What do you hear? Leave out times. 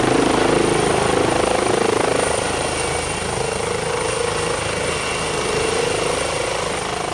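Airbus Helicopters H135 twin-turbine helicopter running, rotor and engine noise with a steady high whine.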